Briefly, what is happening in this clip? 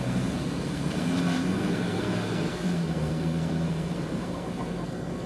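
Four-wheel-drive engine idling steadily, heard from inside the cab.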